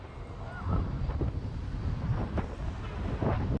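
Wind buffeting a GoPro's microphone on a moving bicycle: a steady low rumble. The sound cuts out for a moment near the end.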